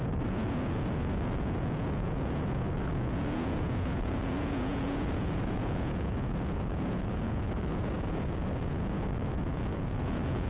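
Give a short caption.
Kawasaki KX250F dirt bike's single-cylinder four-stroke engine, loud, revving up and down as the bike is ridden hard.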